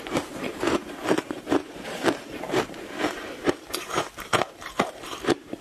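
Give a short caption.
Close-miked crunching and chewing of frozen shaved ice dusted with matcha powder.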